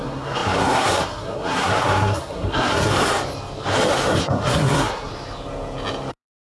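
Spatula strokes spreading chocolate glaze over a cake on a plate: a soft scraping rub about once a second, with light knocks of the tool against the plate. The sound cuts off abruptly near the end.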